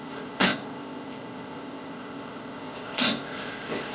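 Two darts thudding into a bristle dartboard, one about half a second in and the next about two and a half seconds later, each a single sharp impact.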